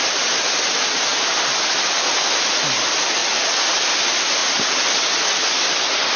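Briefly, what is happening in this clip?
Bambarakanda Falls: a steady rushing hiss of water falling down the cliff into its plunge pool.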